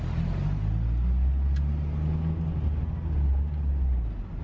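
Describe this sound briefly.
Engine of a turbocharged 3G Mitsubishi Eclipse heard from inside the cabin on the move.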